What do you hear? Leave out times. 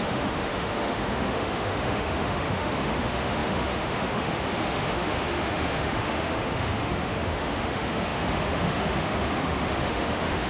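Whitewater of Johnston Creek rushing through the narrow rock canyon below.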